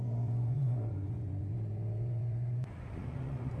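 Car engine heard from inside the cabin while driving. Its pitch climbs as it accelerates over the first second and holds, then the engine eases off and gets quieter about three seconds in.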